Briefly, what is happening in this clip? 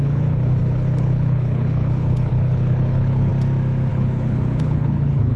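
ATV engine running steadily as it rides along a sand and dirt trail.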